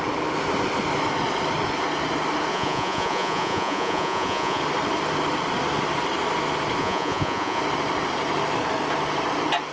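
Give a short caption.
Versatile 875 four-wheel-drive tractor's diesel engine running steadily under load as it tows a wrecked semi-truck through a field.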